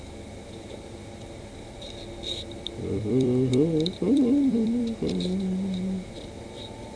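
A man hums a few wavering, rising notes for about three seconds starting around three seconds in, ending on one held note. Beneath it, faint scratches and clicks of a pen tip scoring wood grain into XPS foam.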